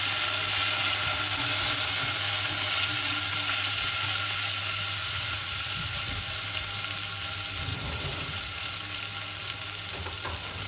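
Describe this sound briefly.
Small pieces of food frying in oil in a stainless steel pot, a steady sizzle that slowly dies down.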